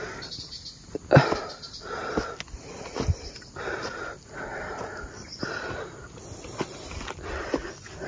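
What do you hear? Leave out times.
A person's heavy, rhythmic breathing while walking, with footsteps and rustling in dry leaf litter and a few sharper knocks.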